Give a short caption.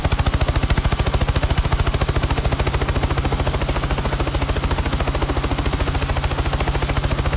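News helicopter cabin noise picked up by the cockpit microphone: the main rotor beating in a rapid, even pulse over a steady low hum.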